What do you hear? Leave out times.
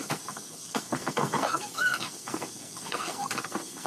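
Clothes rustling as they are picked up, shaken out and folded by hand, with irregular soft taps and knocks.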